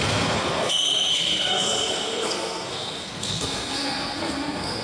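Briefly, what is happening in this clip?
Live basketball play on a hardwood court: the ball bounces repeatedly, players shout, and short high squeaks come and go, all echoing in a large gym.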